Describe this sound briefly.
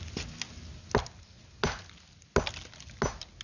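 Small claw hammer striking a block of rock, chipping pieces off: a few scattered blows.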